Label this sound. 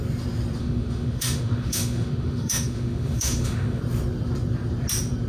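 casino chips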